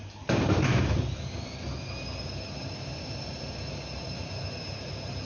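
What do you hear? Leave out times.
AEG Öko-Lavamat 538 front-loading washing machine running.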